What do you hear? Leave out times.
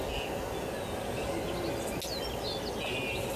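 Many small birds chirping and calling over a steady outdoor background hiss, with short rising and falling notes throughout.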